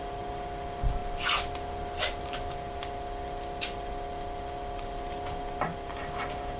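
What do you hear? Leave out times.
A steady hum of several fixed tones in a small room, with scattered light clicks and knocks of things being handled or moved.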